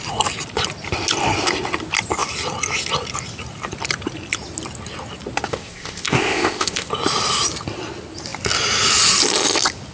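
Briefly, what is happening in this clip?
Close-up chewing and crunching of spicy pork belly with rice eaten by hand: wet mouth clicks and smacks.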